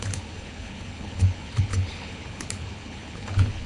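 A few scattered, quiet clicks from a computer keyboard and mouse, irregularly spaced.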